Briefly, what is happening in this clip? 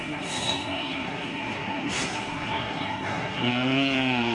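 Electric locomotive-hauled passenger train rolling slowly into a station: a steady rumble and hiss of wheels on rail with a thin, steady high squeal from the wheels.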